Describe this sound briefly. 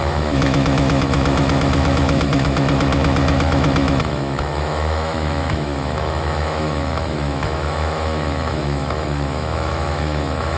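Honda CBF Stunner's 125 cc single-cylinder engine revving through an exhaust fitted with a spark plug that ignites the unburnt fuel to throw flame from the silencer.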